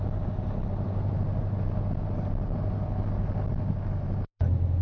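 Piper Arrow light aircraft's piston engine running steadily on the ground, a loud low drone heard inside the cabin, cut off by a brief dropout near the end.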